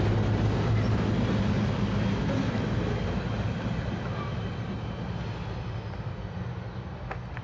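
Loaded refrigerated boxcars of a freight train rolling past, a steady rumble of steel wheels on rail that fades as the train moves away. A few sharp clicks come near the end.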